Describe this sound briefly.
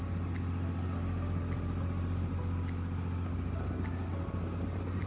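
Motorboat engine running steadily while towing a banana boat.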